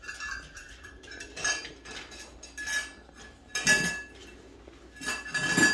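Metal spoon clinking and rattling against a small stainless steel bowl, which rings after each hit. There are several clinks, the loudest about four seconds in and a cluster near the end.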